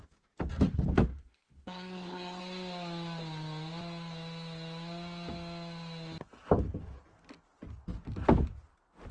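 Rough-sawn wooden boards knocked and shifted into place against a wall, with loud wooden thumps about half a second in. A cordless drill then runs steadily for about four and a half seconds, its pitch dipping slightly partway through, and stops abruptly, followed by more wooden knocks.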